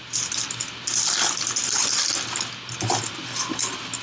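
Plastic bag crinkling and a cardboard box rustling as they are handled, in irregular crackles with a few sharp clicks.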